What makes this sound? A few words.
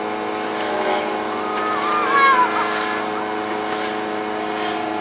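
machine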